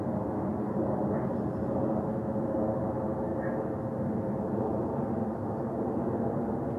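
Jet airliner passing low overhead: a steady engine roar with a hum of several steady tones. It cuts off abruptly near the end.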